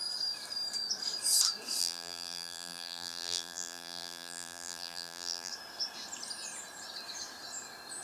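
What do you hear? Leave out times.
Songbirds chirping and calling many times in quick succession, over a steady high-pitched tone.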